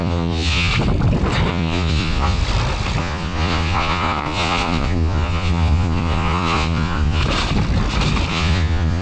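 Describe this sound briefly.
Wind buffeting the microphone over the rumble, rattle and knocks of an e-mountain bike riding fast down a dirt trail.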